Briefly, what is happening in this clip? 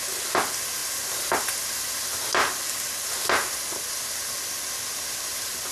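Chef's knife slicing an onion on a cutting board.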